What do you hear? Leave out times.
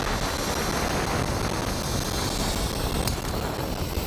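Zip-line trolley running fast along the steel cable, with heavy wind rush on the microphone: a loud, steady rushing noise.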